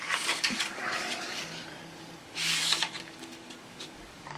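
A sheet of letter-size paper being handled and creased by hand on a wooden table: a sharp tap at the very start, a second of rustling, then a short swish of fingers running along a fold about two and a half seconds in.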